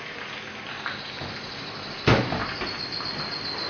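Hot vegetable broth poured into a frying pan of garlic in hot oil, sizzling, with a single sharp knock a little over two seconds in.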